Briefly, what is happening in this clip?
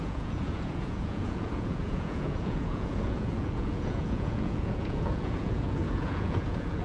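1980s Hitachi escalator running.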